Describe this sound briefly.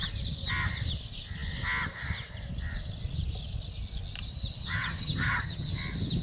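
Birds calling.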